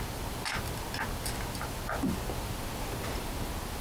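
A handful of faint metal clicks as a screwdriver tip seats in and turns the adjustment screw of a 2D door hinge, the loudest a little under a second in and none after about two and a half seconds.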